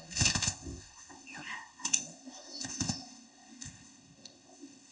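Computer mouse clicks and keyboard keystrokes, a few separate, unevenly spaced clicks as text is selected, copied and pasted in a document.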